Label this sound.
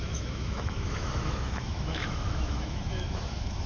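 footsteps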